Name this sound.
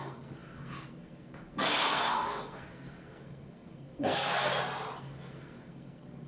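breathing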